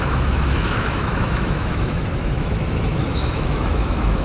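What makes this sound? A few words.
waves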